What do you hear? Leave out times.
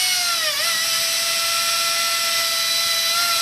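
Turnigy P2627L 4200kv brushless outrunner spindle motor whining steadily at high speed on a YEP 18A helicopter speed controller.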